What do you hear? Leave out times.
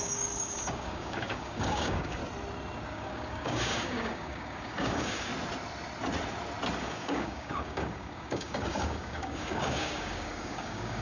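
Mack garbage truck: its hydraulic arm system runs with a steady hum while setting a cart down.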